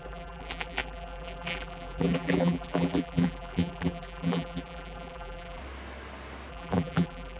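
Phone parts and a plastic-handled pry tool being handled and set down on a rubber bench mat: scattered light taps and knocks, busiest in the middle, with two sharp knocks near the end, over a steady low hum.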